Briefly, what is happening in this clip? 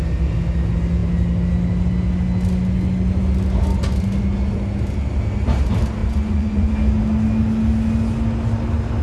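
Electric Forchbahn S18 light-rail train running on street track, heard from the driver's cab: a steady low rumble of wheels on rails, with the electric drive's whine slowly rising and falling in pitch.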